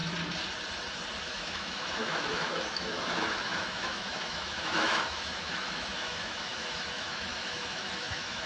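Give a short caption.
Water running from a faucet into a stainless-steel sink as hands are washed under the stream, steady throughout, with a few brief louder moments.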